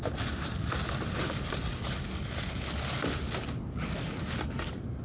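Shoe box and its wrapping being handled: rustling and crinkling with a few short knocks, the sharpest about three seconds in, over a low steady rumble.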